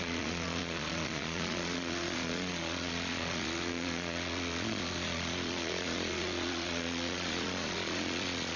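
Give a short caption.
Small garden tractor engine running hard under load as it pulls a weight sled along a dirt track, with a steady drone that wavers a little in pitch.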